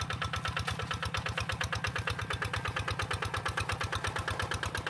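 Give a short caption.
Two-wheel hand tractor's single-cylinder diesel engine running steadily with a rapid, even beat as it pulls a plow through the soil under load.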